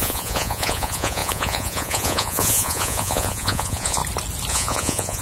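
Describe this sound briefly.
Puppies chewing and crunching dry kibble from a metal tray, with many scattered clicks and knocks as pellets and muzzles hit the tray.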